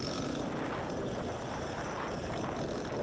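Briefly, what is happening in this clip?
Motorcycle engine running while the bike is ridden, its pitch drifting up and down slightly.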